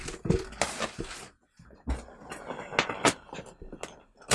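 Compressed plastic bag of fiberglass insulation batts being slit open, the plastic wrapper crinkling and crackling as the batts spring out of it, with a dull thump about two seconds in.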